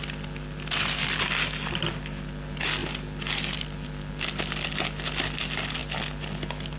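Plastic mailer packaging crinkling and rustling in irregular bursts as it is handled and opened by hand, with small clicks.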